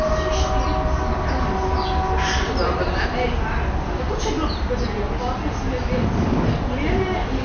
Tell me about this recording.
cafe at Tivolski ribnik (Tivoli pond), ambience and city sounds, horns of trains, which can be heard all over town. (Sony PCM D50, DPA4060)